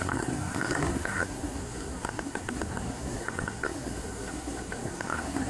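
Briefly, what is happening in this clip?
A motorcycle running at road speed: a steady engine drone with road noise, and short clusters of faint clicks now and then.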